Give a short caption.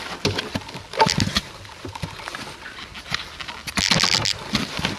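Irregular knocks, scrapes and crunches as a motorcycle moves slowly over a rutted dirt trail: bumps jolting the bike and handlebars and brush rubbing against it, with about five louder jolts. No steady engine note stands out.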